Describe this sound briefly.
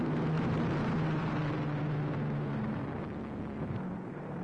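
Twin-engine B-26 Marauder bombers taking off, their Pratt & Whitney R-2800 radial engines running at full power in a steady roar.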